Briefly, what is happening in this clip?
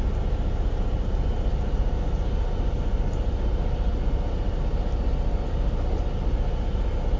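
Sausage, onions and tomatoes sizzling in a nonstick frying pan on a portable stove.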